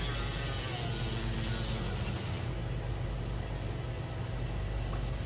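Handheld battery milk frother whirring as it whisks gravy powder into water in a saucepan, stopping sharply about two and a half seconds in. A steady low hum runs underneath.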